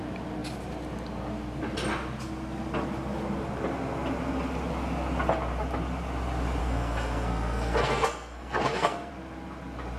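A steady low mechanical hum with a few scattered knocks and clatters. The loudest knocks come about eight seconds in, and the hum stops soon after.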